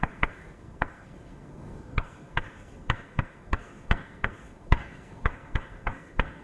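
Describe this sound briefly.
Chalk tapping and clicking against a blackboard while symbols are written.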